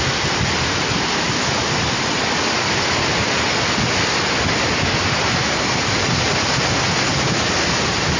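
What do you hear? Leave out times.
Steady rush of small waves breaking on a sandy beach, with wind rumbling on the microphone.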